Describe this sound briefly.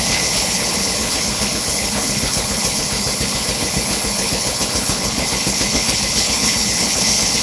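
48-inch vertical wood bandsaw running steadily as a log on its carriage is pushed through the blade: a constant hum under a strong high hiss.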